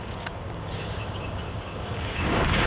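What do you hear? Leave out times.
A golf swing with a six iron: a short rush of the swing.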